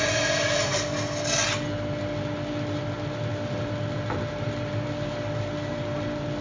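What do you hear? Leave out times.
A woodworking machine runs with a steady hum.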